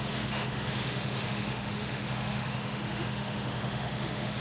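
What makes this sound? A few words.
fire engine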